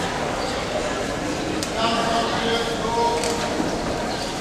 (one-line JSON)
{"title": "Mercado da Ribeira, São Paulo, Lisbon, Portugal - Mercado da Ribeira revisited", "date": "2008-01-03 09:27:00", "description": "Inside the Mercado da Ribeira.", "latitude": "38.71", "longitude": "-9.15", "altitude": "7", "timezone": "Europe/Lisbon"}